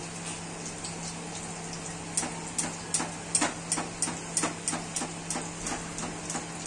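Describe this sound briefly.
Chicken deep-frying in hot oil in a kadai, a steady sizzle.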